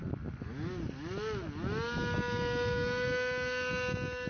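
Radio-controlled helicopter's motor whining: its pitch wavers up and down twice, then climbs to a steady high tone that holds for about three seconds, over wind buffeting the microphone.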